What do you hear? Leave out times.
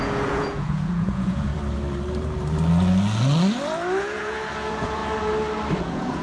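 Ferrari LaFerrari's V12 with a valveless exhaust, revving and accelerating hard, its pitch climbing and falling again and again.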